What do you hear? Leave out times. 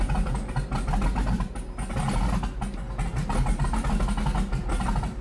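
Twin-turbo 5.3 L V8 pickup engine and exhaust heard from inside the cab, loud enough that the owner calls it too loud. It drones steadily.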